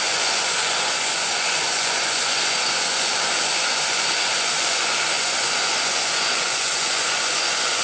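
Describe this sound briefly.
Alenia Aermacchi T-346A jet trainer's twin turbofan engines running steadily on the ground: a loud, even jet hiss with a steady high whine.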